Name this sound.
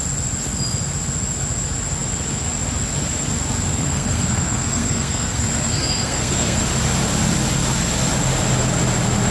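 insects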